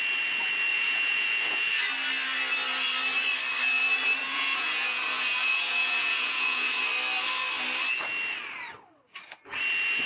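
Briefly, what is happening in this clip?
Table saw ripping Australian oak strips: a steady motor whine with cutting noise.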